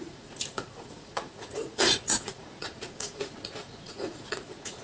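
A person eating soft noodles close to the microphone: quiet chewing and mouth clicks, with two louder sharp sounds about one and a half seconds in.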